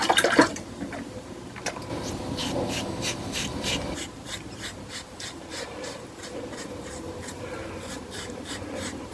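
Stainless-steel safety razor scraping through stubble on a lathered cheek in short, quiet strokes, about three a second. It opens with a brief splash of water as the razor is rinsed.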